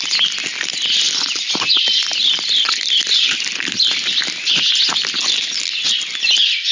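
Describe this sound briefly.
A dense chorus of small songbirds chirping and twittering without a break, over a light crackle of small clicks.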